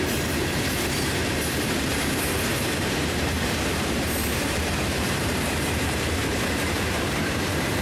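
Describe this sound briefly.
Freight train cars (tank cars, covered hoppers and boxcars) rolling steadily past, a continuous noise of steel wheels on rail.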